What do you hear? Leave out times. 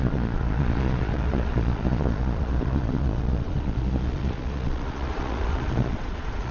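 Steady low rumble of vehicle and traffic noise.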